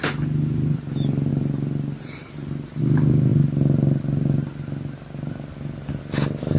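Domestic cat purring close to the microphone: a low, steady purr in phrases of about a second, broken by short pauses between breaths, with a couple of brief clicks.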